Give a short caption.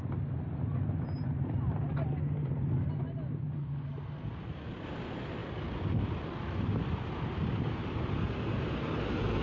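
A Toyota Land Cruiser 40-series off-roader's engine running as it rolls over gravel.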